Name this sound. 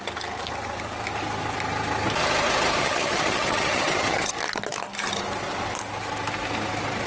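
car crushing toys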